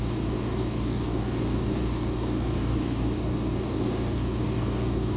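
BMW 1 Series (E82) engine running steadily at idle in gear, turning a jacked-up rear wheel.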